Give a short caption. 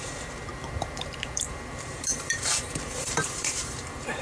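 Kitchen handling sounds: scattered sharp clicks, taps and knocks as sauce bottles are uncapped, poured over sliced beef in a ceramic bowl and set down.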